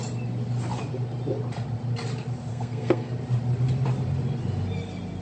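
A steady low hum with scattered light clicks, knocks and clatter from a child rummaging in an open refrigerator.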